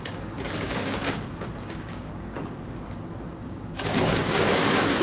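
Paper bag crinkling as a cat with its head stuck inside shuffles across a wooden floor, with faint scattered clicks. About three and a half seconds in, a sudden louder burst of rustling and scrabbling as the cat dashes off with the bag.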